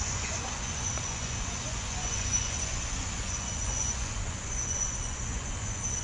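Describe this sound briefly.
Insects trilling steadily in a high-pitched forest chorus, over an uneven low rumble from the camera microphone being carried along while walking.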